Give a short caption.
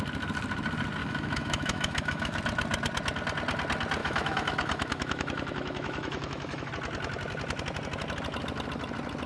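Single-cylinder diesel engine of a two-wheel walking tractor (power tiller) chugging steadily as it hauls a loaded rice trailer through mud, with a rapid, even firing beat.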